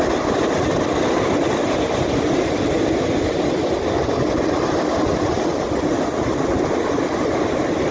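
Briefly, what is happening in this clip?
Mediterranean surf breaking on a sandy beach.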